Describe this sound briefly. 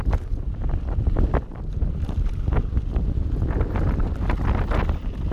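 Wind buffeting the action-camera microphone as a Mondraker mountain bike descends a rough dirt singletrack, with frequent short knocks and rattles from the bike running over bumps and stones.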